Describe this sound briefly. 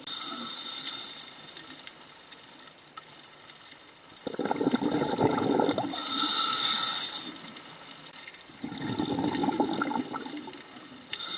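Scuba diver breathing through a regulator: a gurgling rush of exhaled bubbles alternating with a shorter hissing inhalation, about four slow breaths.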